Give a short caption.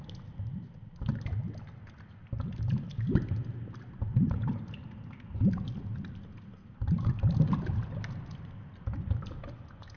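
Underwater water noise picked up through a GoPro's waterproof housing as it hangs on a fishing line.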